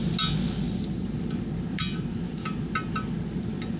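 A few sharp metallic clinks of a hand tool against a steel wheel rim while the old valve stem is being worked out: one at the start, one about half a second in, a louder one about two seconds in, then a few light ticks.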